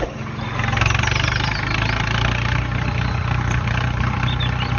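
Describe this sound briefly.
Tractor engine running with a rapid, even firing rhythm.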